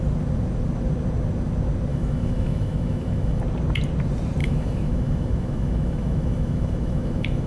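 A faint steady room hum, with a few soft wet mouth clicks from sipping and tasting whisky: two about four seconds in and one near the end.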